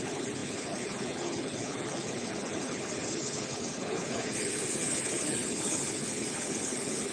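Richpeace CNC heating-wire sewing machine running, its sewing head stitching in a steady, dense mechanical drone. A high hiss comes up a little about halfway through.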